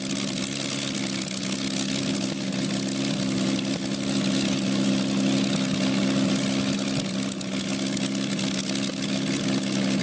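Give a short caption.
Allison V-1710, a liquid-cooled, supercharged 28-litre V12 aero engine, running steadily on a trailer-mounted test stand, its speed holding even.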